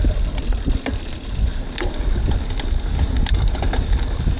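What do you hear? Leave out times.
Bicycle riding fast over a rough dirt trail: tyres rumbling steadily, scattered clicks and rattles from the bike, and wind on the microphone.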